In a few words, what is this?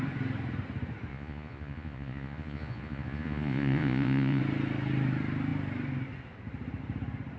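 motorcycle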